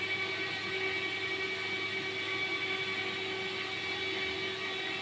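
Steady roar of a lit gas wok burner and a kitchen exhaust hood fan running, with several steady hum tones over the noise.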